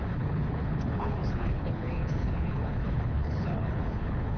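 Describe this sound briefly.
Loud, steady low rumble of road and wind noise in a moving car, with a woman's voice talking over it, partly buried under the noise.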